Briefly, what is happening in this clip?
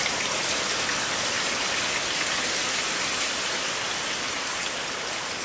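Rain texture from the Omnisphere 2 patch "Gotham Rains", built on a field recording of night rain: a steady hiss of falling rain.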